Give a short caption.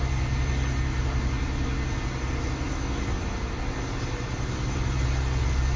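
A steady low machine hum with a faint, even high whine above it, unchanging throughout, like an engine idling.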